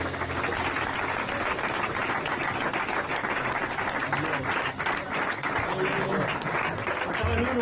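Applause from a small seated audience of a few dozen, dense hand-clapping that starts to thin out near the end as a voice comes in.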